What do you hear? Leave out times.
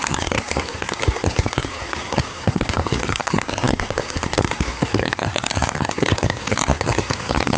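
Heavy rain falling, a dense, steady patter of close drop hits.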